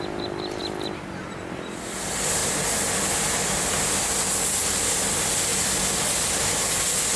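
Steady hiss with a low rumble that starts about two seconds in and slowly grows louder: a steam train hauled by two oil-fired steam locomotives approaching.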